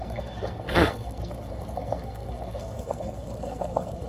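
Dry ice bubbling and gurgling in water in a stainless steel bowl, a steady run of small pops, with a brief rush of noise about a second in.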